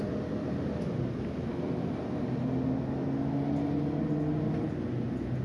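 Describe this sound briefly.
Engine and drivetrain drone heard from inside a moving city bus.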